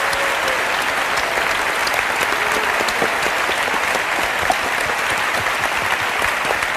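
A large theatre audience applauding steadily: a dense, even patter of many hands clapping.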